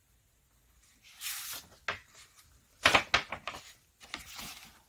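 A page of a hardback picture book being turned by rubber-gloved hands: a paper swish about one and a half seconds in, a few sharp rustles and taps around three seconds as the page is laid and smoothed flat, and a softer rustle near the end.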